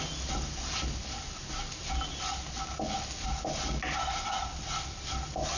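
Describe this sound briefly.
A wooden spatula stirs and scrapes chopped cluster beans around a nonstick wok, mixing in chilli powder, with irregular scrapes and light knocks. The beans sizzle in the oil underneath.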